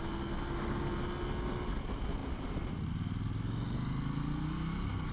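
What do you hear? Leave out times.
KTM 890 Duke R's parallel-twin engine held under heavy throttle at high speed, its note climbing slowly for long stretches under loud wind rush.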